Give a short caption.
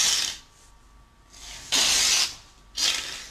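An aerosol can of shaving foam hissing in several short spurts as foam is sprayed out.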